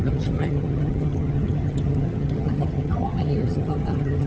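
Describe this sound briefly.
Steady low rumble of an airliner's engines and cabin noise, heard from inside the cabin.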